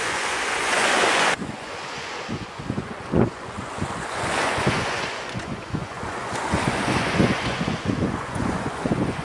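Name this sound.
waves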